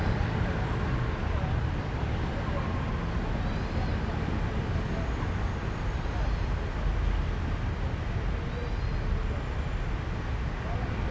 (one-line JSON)
{"title": "Chenggong Rd., Miaoli City - the train runs through", "date": "2017-03-22 16:53:00", "description": "The train runs through, Next to the tracks, Bird sound, Traffic sound\nZoom H2n MS+XY +Spatial audio", "latitude": "24.56", "longitude": "120.82", "altitude": "53", "timezone": "Asia/Taipei"}